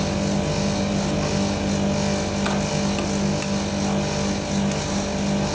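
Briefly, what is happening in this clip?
Steady electrical hum of a rolled-ice-cream cold plate's refrigeration unit, with a few sharp taps and scrapes of metal spatulas on the steel plate as the frozen mixture is chopped and spread.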